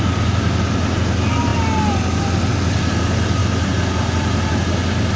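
A 2001 GMC Sierra 1500HD's V8 engine idling steadily, with a thin steady whine above the low running note. The AC compressor clutch is not engaged, which the owner traces to a faulty low-pressure switch.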